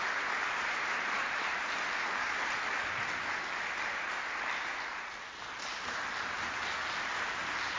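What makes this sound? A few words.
applause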